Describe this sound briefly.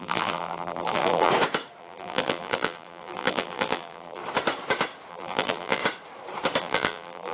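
A train passing close by: a loud rush of wheel and rail noise.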